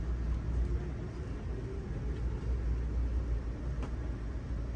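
Steady low rumble of a moving Amtrak passenger coach heard from inside the car, its wheels rolling on the rails.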